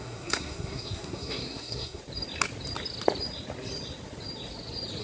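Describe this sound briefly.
Outdoor ambience.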